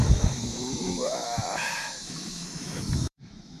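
Water and kayak-hull noise as a kayak comes ashore, with a short wavering wordless groan from a man in the middle. The sound cuts off suddenly near the end.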